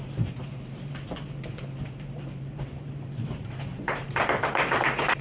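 A short burst of scattered clapping from a few people, lasting about a second and a half and starting about four seconds in, over a steady low hum.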